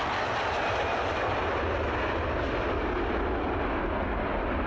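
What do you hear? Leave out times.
Airbus Beluga XL's twin Rolls-Royce Trent 700 turbofans at take-off thrust as it rolls, lifts off and climbs away.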